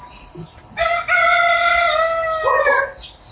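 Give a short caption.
A rooster crowing.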